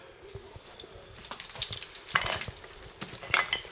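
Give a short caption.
Irregular clinks, knocks and scrapes of a caver clambering over rock, with metal caving gear clinking against the stone.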